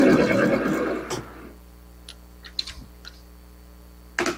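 Small import metal lathe running, its gear train whirring, then winding down and fading out within the first second and a half after power is cut. A few light clicks follow, and two short sharp knocks near the end.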